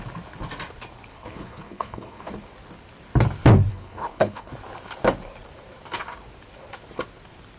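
Handling knocks on a desk as a spiral notebook is set down and handled: two heavy thumps just before halfway, then a few sharper single knocks and clicks about a second apart.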